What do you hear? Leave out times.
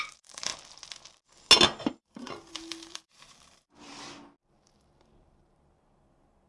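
Close-miked ASMR eating sounds: food crunching and being chewed.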